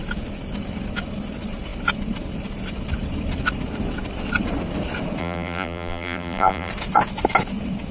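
Knife cutting rolled nimki dough into strips on a round rolling board: faint taps and scrapes of the blade, then three sharp clicks close together about six and a half seconds in.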